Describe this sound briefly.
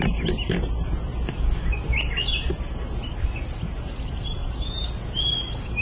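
Steady high-pitched drone of insects.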